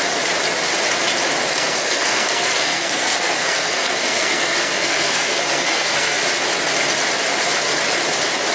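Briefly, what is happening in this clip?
Chopped onion and garlic frying in olive oil in a nonstick pan, stirred with a spatula: a steady sizzle.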